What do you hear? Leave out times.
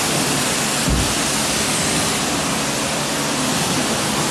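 Car-wash pressure washer spraying.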